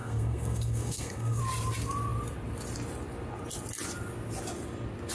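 A few short clicks and knocks from a wooden candy slide roller being handled, over a low hum that comes and goes.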